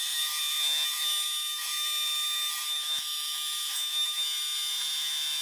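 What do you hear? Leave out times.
Metal lathe boring out a coupler bore with a heavy boring bar on a light cleanup pass: a steady machine whine with the cutting noise of the tool.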